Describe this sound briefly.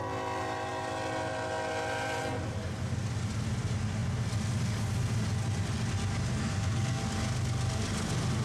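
Locomotive air horn on a GE ES44C4 sounding the long-long-short-long grade crossing signal, over the steady rumble of the approaching diesels.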